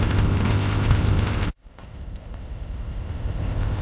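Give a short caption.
Strong wind buffeting the microphone: a dense low rumble with no clear tones.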